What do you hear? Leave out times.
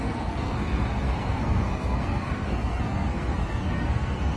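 Keiyo Line E233-series electric commuter train pulling out of the station.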